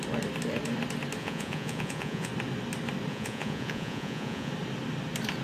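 Ninja Foodi two-basket air fryer running with a steady fan hum, over a quick run of light, evenly spaced clicks as its settings are keyed in, ending on a short beep.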